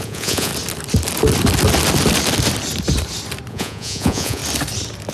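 Clear plastic bags and packing material crinkling and rustling as plush toys are handled in a cardboard box, with a run of crackles and light knocks that is densest in the middle.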